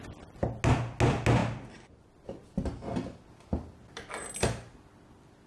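Metal parts clinking and knocking as headset parts are fitted onto a bicycle suspension fork's steerer tube. There is a ringing clink at the start, then three sharp knocks close together, followed by softer rattles and one more sharp knock near the end.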